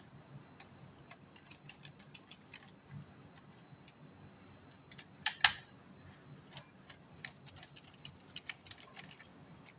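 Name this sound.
screwdriver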